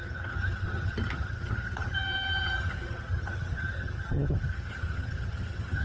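Wind and water noise aboard an Extreme 40 racing catamaran sailing. A short beep sounds about two and a half seconds in, and a dull thump comes about four and a half seconds in.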